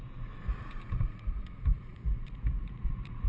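Wind buffeting a helmet camera's microphone on a moving motorcycle: low thumps come a few times a second over a steady rushing noise.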